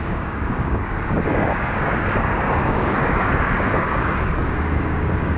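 Steady wind rush on the microphone with road and engine noise from a scooter under way in traffic.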